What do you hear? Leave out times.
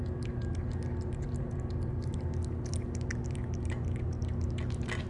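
A cat chewing and lapping wet food from a metal dish close to the microphone: a continuous run of small wet, irregular clicks and smacks, over a steady low background rumble.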